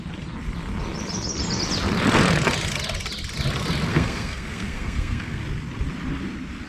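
Mountain bike rolling past on a wooden plank boardwalk, its tyres running over the boards. The sound is loudest a little over one and a half seconds in, then fades as the bike moves away. A brief high chirp sounds about half a second in.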